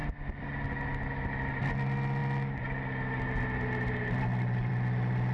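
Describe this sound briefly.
1927 Bugatti Type 35B Grand Prix car's supercharged straight-eight engine running steadily on the road.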